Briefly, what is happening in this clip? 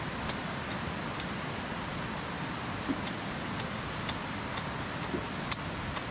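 A swollen river rushing over rocks, steady throughout.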